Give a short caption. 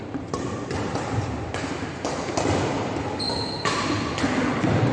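Badminton rally.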